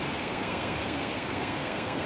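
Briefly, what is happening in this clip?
Steady rushing of flowing water, even and unchanging.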